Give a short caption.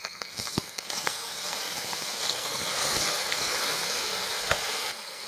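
Slices of beef sizzling on an electric hot plate: a steady hiss that grows louder and eases in stretches.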